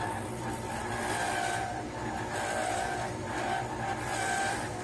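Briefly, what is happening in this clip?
Lathe running with a hand-held turning tool cutting a spinning resin pen blank: a steady motor hum under a continuous scraping cut.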